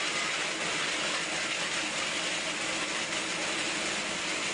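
Plastic-waste crusher (shredder) running with a steady, loud mechanical noise, fed with inorganic waste such as plastic.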